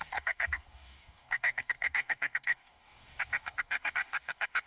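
A duck call blown in three runs of rapid, evenly spaced quacks, about eight a second: a short run at the start, then two longer runs.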